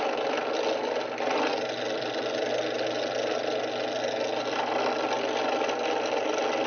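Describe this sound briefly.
Benchtop drill press motor running steadily while a small bit drills holes into the edge of a guitar fingerboard.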